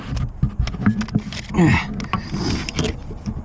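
Socket, extension and hands knocking and scraping against parts in the engine bay while the oil pressure sensor is being fitted: scattered clicks and knocks, with a short falling sound about halfway through.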